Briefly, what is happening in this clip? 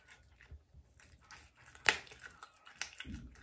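A cat gnawing a raw duck foot.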